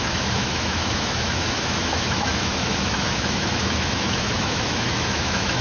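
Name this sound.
rain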